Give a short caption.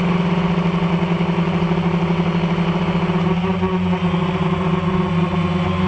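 Drone's electric motors and propellers humming steadily, as picked up by its onboard camera, over a rush of wind.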